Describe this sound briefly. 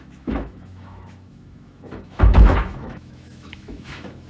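A handful of separate knocks and bumps from things being handled and set down.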